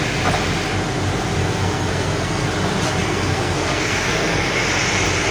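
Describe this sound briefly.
Truck's diesel engine running steadily with tyre and road noise, heard from inside the cab while driving.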